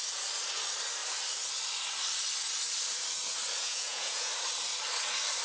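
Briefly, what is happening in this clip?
Steady loud hiss of steam from a small saddle-tank steam locomotive's open cylinder drain cocks as it pulls away. The hiss starts suddenly.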